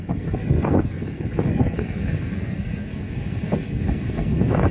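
Freight cars of a passing mixed freight train rolling by: a steady rumble of wheels on rail with many irregular sharp knocks and clanks.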